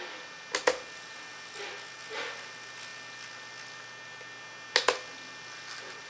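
Two sharp double clicks about four seconds apart, with a few faint rustles in between, from a hand-held 1/48-scale radio-controlled P-51 Mustang model being handled.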